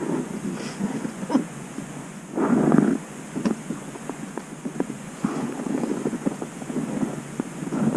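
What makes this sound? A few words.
engine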